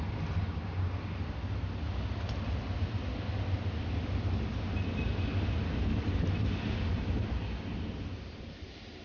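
Wind buffeting the microphone: a rough low rumble that eases off about eight and a half seconds in.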